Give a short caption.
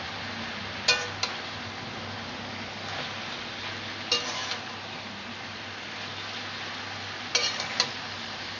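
Pumpkin leaves and vegetables sizzling in hot oil in an aluminium kadai.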